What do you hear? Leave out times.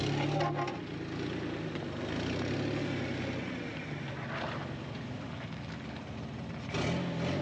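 Jeep TJ Wrangler engine working under load on an off-road climb, the revs swelling and falling several times.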